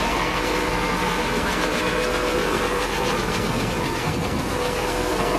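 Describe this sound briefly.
Tractor engine running steadily under load with the rattle of a tractor-drawn crop digger lifting plants from the soil, a thin steady whine and small ticks running through it.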